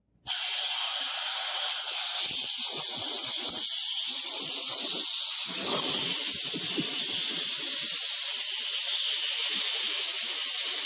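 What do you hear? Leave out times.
Compressed air hissing steadily out of a nozzle in two long blasts.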